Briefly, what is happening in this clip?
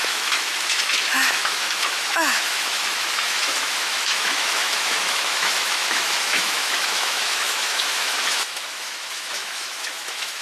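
Heavy rain falling steadily: a dense hiss of drops on surfaces, with a few light taps and clicks.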